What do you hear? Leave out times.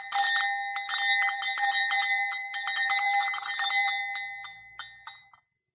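Small bronze cowbell-style bell, about 65 mm tall, shaken by hand so its clapper strikes rapidly and continuously, giving a steady clanging ring with one clear pitch and a higher overtone.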